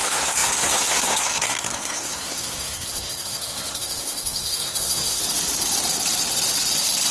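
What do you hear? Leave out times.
Small live-steam garden-railway locomotive running with a train of wagons, giving a steady hiss of steam.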